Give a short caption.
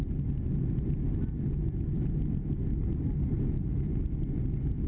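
Steady low rumble inside a jet airliner's cabin as it taxis on the ground before the takeoff roll.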